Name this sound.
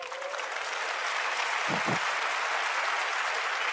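audience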